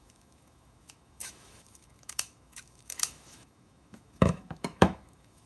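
Metal scissors snipping through clear plastic wrap around a ball of glitter slime: a handful of sharp snips with crinkling of the plastic, the two loudest coming close together near the end.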